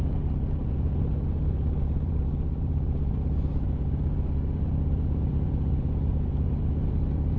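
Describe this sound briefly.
Harley-Davidson Street Glide's V-twin engine running steadily under way.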